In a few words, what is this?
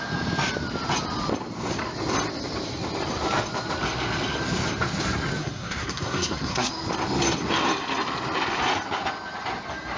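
siren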